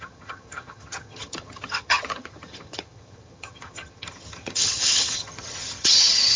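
Small clicks of a floor pump's head being fitted onto a bicycle tyre valve, a short hiss of air near five seconds, then a sharp pop a little after six seconds as the hose of the old floor pump pops off, followed by air hissing out.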